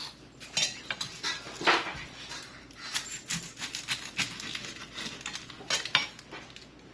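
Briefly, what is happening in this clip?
Kitchen knife trimming and peeling an onion on a glass cooktop: irregular sharp knife clicks and taps on the glass, with the odd scrape.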